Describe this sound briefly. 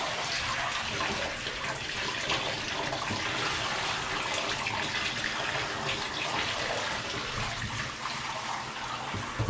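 Handheld shower spraying water over a Labrador's wet coat, the water splashing onto the plastic bath lid beneath.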